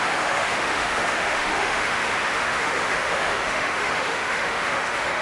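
Audience applauding, a steady, dense wash of clapping.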